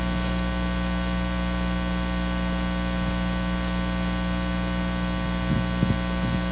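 Steady electrical mains hum in the sound system, a low buzz made of many steady tones, with a few faint brief sounds about five and a half seconds in.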